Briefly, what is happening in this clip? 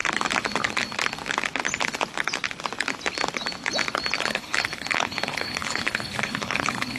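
Carp sucking floating bread off the water surface.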